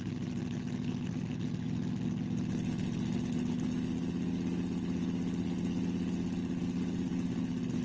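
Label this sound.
car engine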